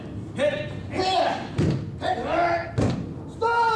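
Jujutsu practitioners' wordless shouts during throws, several short cries and a longer one near the end that falls in pitch, with two sharp thuds of a body slamming onto gym mats about two and three seconds in.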